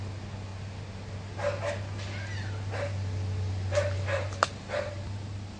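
American Bully puppy giving a series of short whines from about one and a half seconds in, one of them sliding down in pitch, over a steady low hum.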